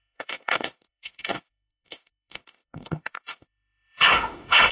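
Handling and scratching of paper scratch-off lottery tickets: sparse light clicks and short scratches, then louder, denser scratching strokes from about four seconds in.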